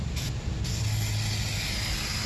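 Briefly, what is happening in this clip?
Aerosol can of engine degreaser spraying into a motorcycle's rear drum brake hub: a hiss in several long bursts with short pauses between them.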